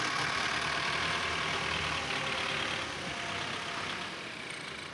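Diesel tractor engine running loud and close as a front-loader tractor drives across the silage pile, easing off gradually in the second half as it moves away.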